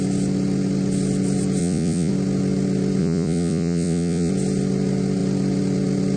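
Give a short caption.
Paint spray gun hissing in repeated short bursts while brake calipers are spray-painted, over a steady low machine hum.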